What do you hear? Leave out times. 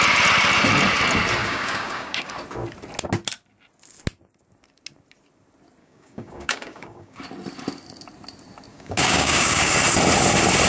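Aster BR 52 live-steam model locomotive running fast on a rolling test stand.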